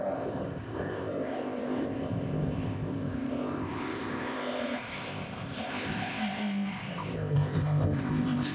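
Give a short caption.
Race-prepared Renault Clio hatchback engines revving hard through the gears, each climb in pitch breaking off at an upshift.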